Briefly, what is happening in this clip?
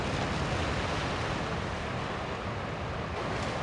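Rough sea surf breaking and churning continuously against rocks, swelling and easing from moment to moment, with strong wind and a low wind rumble on the microphone.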